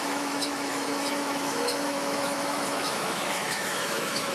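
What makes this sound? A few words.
tobacco harvester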